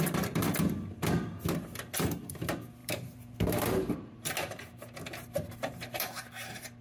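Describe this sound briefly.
Klein mini ratchet clicking in quick, rapid strokes as it backs out the mounting screw of a gas furnace's flame sensor.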